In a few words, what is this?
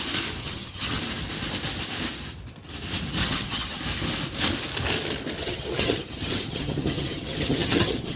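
packaging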